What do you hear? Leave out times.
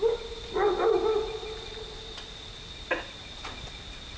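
A crying-like whimper with a held pitch.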